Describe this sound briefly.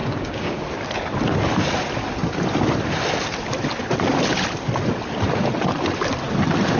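Wind buffeting the microphone and water rushing around a moving boat.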